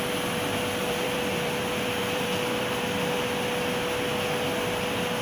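MMC Truck Loader 8P-Mini belt conveyor running: a steady machine drone from its electric drive and belt, with a constant hum held at one pitch.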